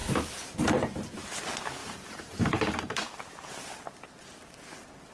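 Snowmobile fuel cap being twisted off and handled at the tank filler, a few short knocks and scrapes in the first half, then quiet.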